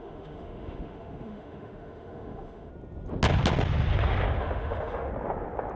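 M1 Abrams tank main guns firing: over a low rumble, two sharp blasts about a quarter second apart come about three seconds in, followed by a long rolling rumble that fades over the next two seconds.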